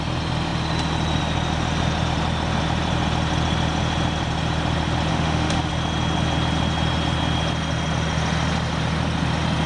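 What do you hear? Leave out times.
Cummins M11 10.8-litre inline-six turbo diesel of a 1997 International 1840 mixer truck idling steadily.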